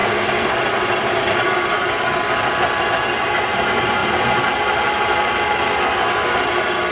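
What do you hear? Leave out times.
CNC milling machine running, its spindle cutter etching into a piece of wood: a steady, unbroken noise with several faint steady tones in it.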